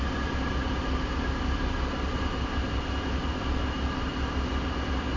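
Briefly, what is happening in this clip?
Steady cabin hum of a stopped Jaguar electric car: a low rumble and an even hiss with a few faint steady tones, unchanging throughout.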